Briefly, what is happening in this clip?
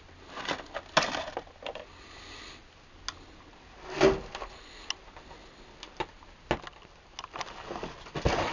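Irregular knocks, clicks and light clatter in a small room, like old store items and shelving being handled and walked among.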